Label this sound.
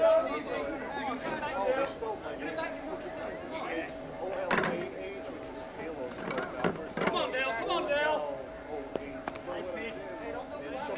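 crowd voices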